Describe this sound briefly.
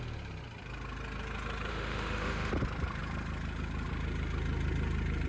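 Case 1845C skid steer's diesel engine running loudly.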